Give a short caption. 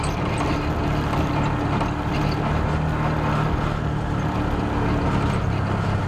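Side-by-side UTV engine running steadily under load, heard from on board.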